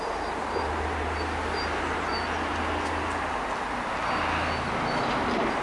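Steady low rumble of outdoor background noise, with faint, short, high chirps repeating and a single short knock about five and a half seconds in.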